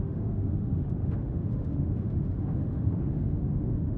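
Steady low rumble of airliner cabin noise, engine and rolling noise heard from inside the cabin as the plane moves along the ground.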